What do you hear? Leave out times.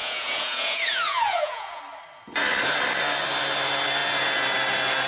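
Power woodworking tools cutting and planing a piece of cypress, in several spliced clips.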